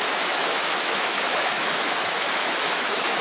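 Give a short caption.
Steady rush of a canyon river tumbling over rocks and ledges.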